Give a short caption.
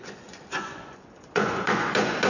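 Hammer driving a sharpened gasket scraper, used as a chisel, through the rusted outer sheet-metal panel of an HK Holden front fender.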